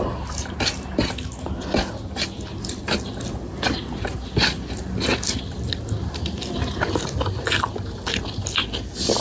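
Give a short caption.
Close-up chewing and mouth sounds of a person eating rice, greens and chicken curry by hand: many short, scattered clicks and smacks with quiet between.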